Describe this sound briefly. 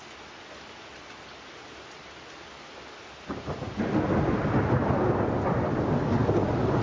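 Steady rain.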